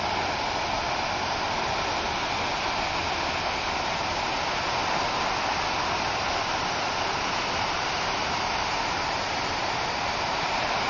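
Lucky Peak Dam's outlet release, the 'rooster tail', shooting a huge jet of water into the air that falls back as spray on the river: a loud, steady rushing of water that never lets up.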